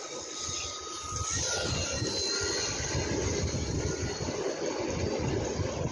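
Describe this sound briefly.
RC foam plane's electric motor and propeller whining in flight.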